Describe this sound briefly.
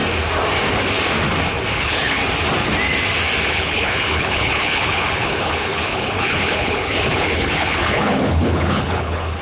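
Mucking machinery working in a mine shaft bottom.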